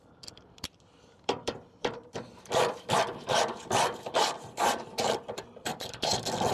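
Hand ratchet with a socket extension undoing a 10 mm bolt on a car's front wing bracket. The pawl rasps on each back-swing in quick strokes, two or three a second, starting about one and a half seconds in.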